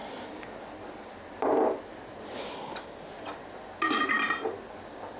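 Glass jars knocking and clinking against each other and on the sink: a short knock about one and a half seconds in, then a longer ringing clatter of glass about three and a half seconds in.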